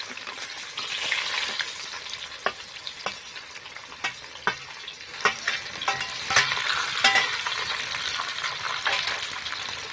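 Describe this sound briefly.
Potato and vegetable-stem pieces sizzling in hot oil in a metal karahi, with a steady hiss that swells as they are turned. A metal spatula scrapes and clicks against the pan as they are stirred.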